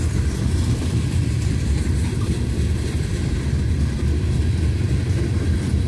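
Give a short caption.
Covered hopper cars of a freight grain train rolling past, a steady low rumble of steel wheels on the rails.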